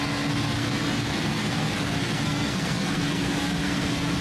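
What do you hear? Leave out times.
Comadis C170T automatic tube filling machine running.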